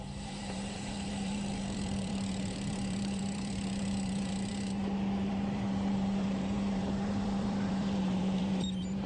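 Wind and tyre noise from a road bicycle rolling along, with a steady low hum underneath. The high hiss eases about halfway through, and a few faint clicks come near the end.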